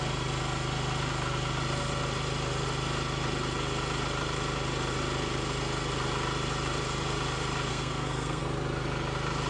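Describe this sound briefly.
NorthStar 37-ton log splitter's gasoline engine running at a steady speed, holding an even pitch throughout.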